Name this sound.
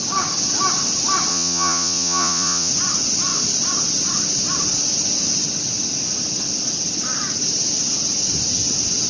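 crow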